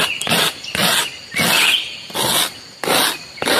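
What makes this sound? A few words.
footsteps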